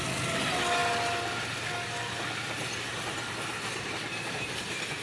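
GEU40 diesel-electric locomotive and its passenger coaches passing at high speed. The engine's low drone fades as the locomotive goes by, leaving the steady rush of the coaches rolling over the rails. The horn sounds about half a second in, once for nearly a second, then a short toot.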